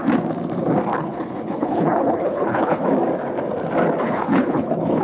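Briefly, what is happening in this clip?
Skateboard wheels rolling on the concrete of an empty swimming pool: a continuous rumble that swells and fades as the board carves, with a few faint clacks.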